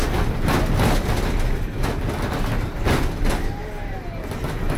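Otokar Vectio C midibus driving, heard from on board: a loud, steady low engine and road rumble, with a few knocks and rattles from the body as it goes over bumps.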